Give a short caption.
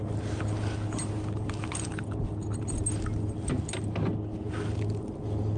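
Clothing rustling against the microphone and metallic clinking and rattling as a freshly caught pike and its lure are handled.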